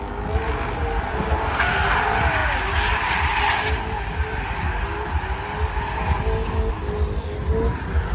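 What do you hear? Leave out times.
A drifting car's engine revving up and down as its rear tyres screech and slide.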